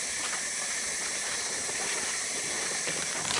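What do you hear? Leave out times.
Steady high hiss of tropical forest insects.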